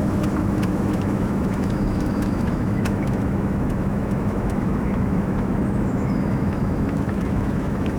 berlin, plänterwald: spree - the city, the country & me: spree river bank
cracking ice of the frozen spree river, crows, distant sounds from the power station klingenberg, a tree rustling in the wind
the city, the country & me: january 26, 2014